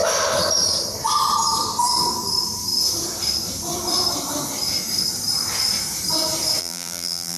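A faint, high-pitched insect chirp repeating evenly, about three times a second, over quiet room tone.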